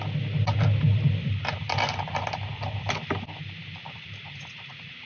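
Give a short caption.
Steel chain links clinking and rattling as the chain is handled.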